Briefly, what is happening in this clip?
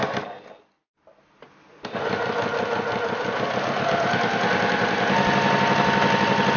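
Juki TL-2010Q high-speed straight-stitch sewing machine stitching a zipper into fabric: a short burst of stitching, a brief stop.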